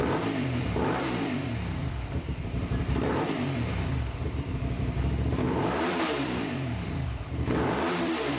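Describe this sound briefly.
2012 Hyosung GT650R's 650cc V-twin revved at a standstill through a custom-made exhaust. Four long revs rise and fall.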